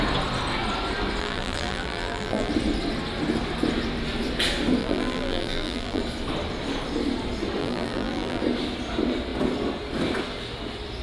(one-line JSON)
{"title": "友愛市場, Tainan City - in the traditional market", "date": "2017-02-18 09:53:00", "description": "Walking in the traditional market, Is preparing for rest", "latitude": "22.99", "longitude": "120.20", "altitude": "12", "timezone": "GMT+1"}